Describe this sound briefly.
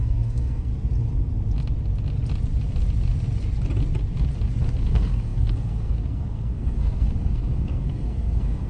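A car driving along a paved road, heard from inside the cabin: a steady low engine and road rumble.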